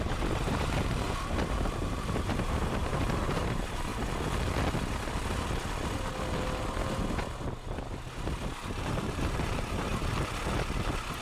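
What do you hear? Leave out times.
Sport motorcycle riding at road speed, heard on board: steady wind rush over the camera microphone with the engine running underneath, its note rising a few times as it pulls through the gears.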